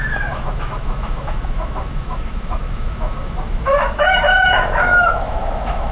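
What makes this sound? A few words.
rooster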